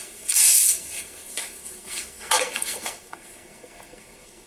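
Light kitchen handling sounds off to the side: a short rustle, then a couple of sharp clicks and knocks of utensils or a container. The mixer grinder is not running.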